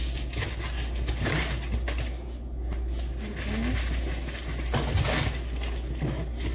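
Cardboard shipping box being unpacked by hand: rustling and scraping of cardboard as a flat insert is lifted out, with a sharp knock about a second in and another about four and a half seconds in.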